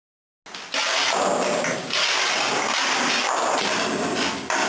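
A shovel scraping along the steel floor of a garbage truck's rear body as it scoops up wet trash. It is one continuous grating scrape that starts about a second in and runs for roughly four seconds.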